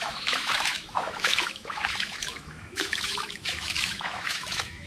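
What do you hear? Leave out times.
Footsteps splashing and squelching through shallow water and mud, one wet step after another.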